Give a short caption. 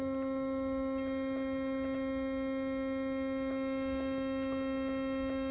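Shortwave transceiver in AM mode receiving a financial trading data signal: a steady hum of several fixed tones.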